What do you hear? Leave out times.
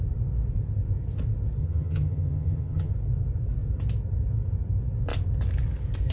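Scattered small crackles and clicks of a clear plastic decal sheet being handled and peeled back as star decals are pressed onto a tumbler.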